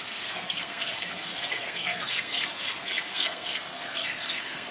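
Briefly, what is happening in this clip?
Small birds chirping.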